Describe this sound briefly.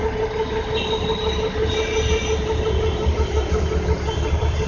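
Tractor engine running steadily to drive a PTO water pump, a constant low rumble with a steady hum. Water gushes from the pump's outlet hose.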